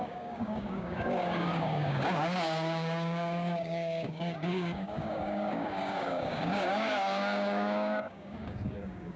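Rally car engine revving hard as the car approaches and passes at speed, its pitch climbing and then dropping several times as it shifts and lifts off for corners. The sound falls away sharply about eight seconds in.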